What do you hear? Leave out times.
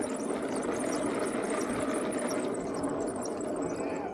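Homebuilt wooden tank driving, its two NPC Black Max electric drive motors and wooden tracks running with a steady mechanical hum and rattle that grows louder.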